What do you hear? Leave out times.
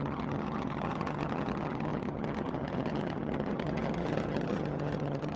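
Falcon 9 rocket's nine first-stage Merlin engines firing in ascent.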